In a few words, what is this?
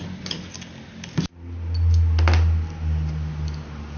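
drill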